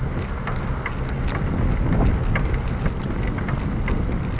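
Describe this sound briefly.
Wind buffeting the microphone of a moving camera: a steady low rumble.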